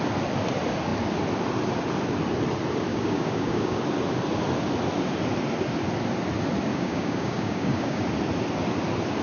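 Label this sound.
river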